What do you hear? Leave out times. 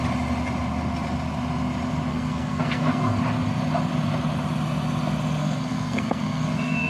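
Takeuchi TL8 compact track loader's diesel engine running steadily as the machine works.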